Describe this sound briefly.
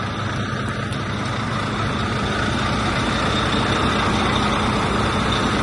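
Semi truck's diesel engine idling steadily just after being jump-started.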